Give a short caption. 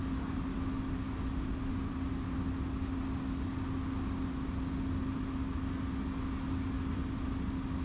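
Amtrak passenger train standing at the platform and idling: a steady, even hum with one constant tone over a low rumble, unchanging throughout.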